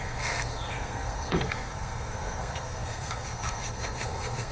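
A brief spray of WD-40, a single knock, then a toothbrush scrubbing grime off a Honda F22B1 VTEC cylinder head in quick short strokes, about four or five a second, that start about three seconds in.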